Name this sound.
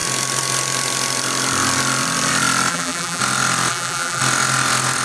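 milling machine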